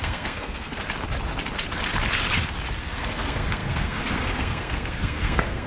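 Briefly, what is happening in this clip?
Mountain bike riding fast down a dirt forest singletrack: a steady low rumble of wind buffeting the camera's microphone and tyres rolling over dirt, broken by quick knocks and rattles as the bike hits roots and bumps.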